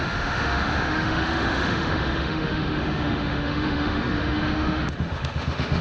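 Yamaha R15 V3's single-cylinder engine running at a steady cruise under wind rush on the mount, with a steady engine tone. About four and a half seconds in, the sound cuts abruptly to motorcycle engines at low speed, pulsing in a quick, even beat.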